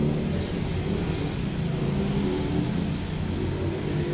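A steady low motor hum with several pitched lines that waver slightly in pitch.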